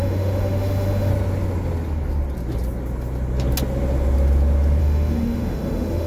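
Car engine and road noise heard from inside the cabin while driving: a steady low rumble that grows a little louder about four seconds in. A single sharp click comes a little before that.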